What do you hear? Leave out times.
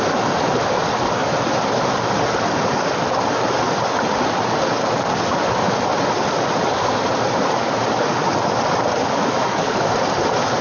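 River water rushing over rocks in shallow rapids, a steady hiss.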